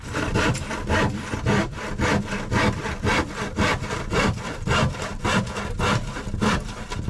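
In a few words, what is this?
handsaw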